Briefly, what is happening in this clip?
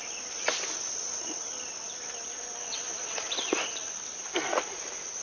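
Steady high-pitched drone of an insect chorus, with a few light clicks and rattles of a steel-cable hog snare being cinched and handled.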